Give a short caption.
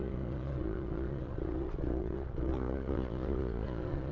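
Off-road motorcycle engine running at low speed on slippery ground, the throttle opened and closed so its pitch rises and falls.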